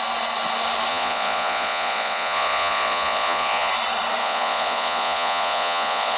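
Electric heat gun running steadily, its fan blowing hot air onto an aluminum panel to warm the dent while it is being pulled.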